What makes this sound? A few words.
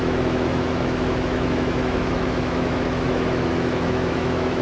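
fan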